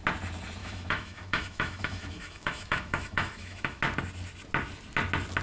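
Chalk writing on a blackboard: an irregular string of sharp taps and short scratches, about two or three a second, as words are written out.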